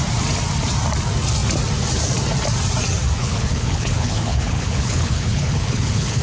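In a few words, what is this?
ambient noise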